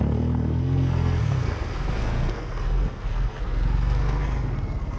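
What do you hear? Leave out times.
Honda 300 ATV's single-cylinder four-stroke engine running steadily while wading through deep water.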